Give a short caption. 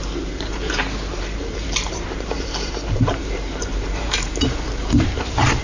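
Close-miked eating sounds: chewing and wet mouth clicks and smacks of someone eating rice and curry by hand, with the squish of fingers mixing rice on a steel plate.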